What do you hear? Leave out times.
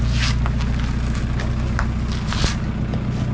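An engine running steadily, its low hum stepping to a different pitch a few times.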